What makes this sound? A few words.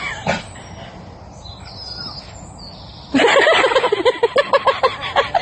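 animal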